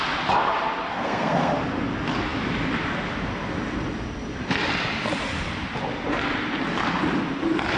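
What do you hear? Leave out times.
Ice skates scraping and carving across an ice rink, heard through a helmet-mounted action camera.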